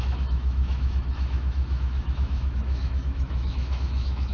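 Diesel locomotive engine idling: a steady low rumble.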